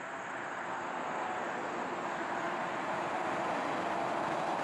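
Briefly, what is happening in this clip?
Emergency vehicle siren winding up sharply.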